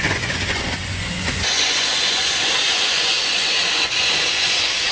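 Air carbon arc gouging on heavy steel plate. For the first second and a half the arc crackles and buzzes with a low hum. Then comes a loud, steady hiss as the arc and air jet blast molten metal and sparks off the plate.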